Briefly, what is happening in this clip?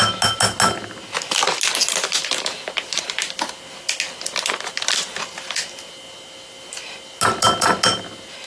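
Thin plastic bag of egg replacer powder crinkling as it is handled, in several short bursts, with light clinks of a metal spoon against a ceramic bowl.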